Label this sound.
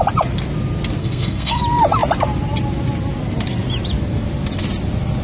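turkey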